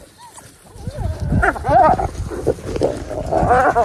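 African wild dogs and hyenas squabbling over a carcass: after about a second of near quiet, a run of rising-and-falling whining, squealing calls over a low rumble, loudest about one and a half seconds in and again near the end.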